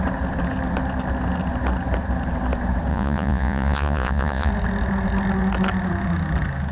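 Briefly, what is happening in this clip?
Street traffic heard from a moving bicycle: a steady low rumble of wind and road noise with the hum of motor vehicle engines, and a few sharp knocks.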